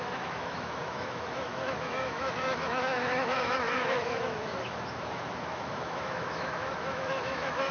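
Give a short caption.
Wild bees buzzing in a continuous hum around their nest in an old car wreck, swelling louder a few times as bees fly close past.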